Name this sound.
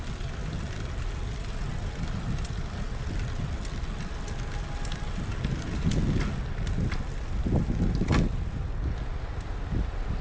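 wind noise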